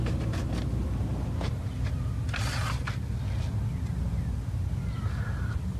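Steady low mechanical rumble in the background, with a few light clicks and a short rustling burst about three seconds in.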